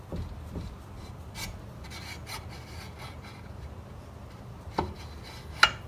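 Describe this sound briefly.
Steel swing-arm spindle being pushed and twisted into a tight bush of a Norton Commando swing arm: irregular sharp metallic clicks and short stretches of metal-on-metal scraping and rubbing.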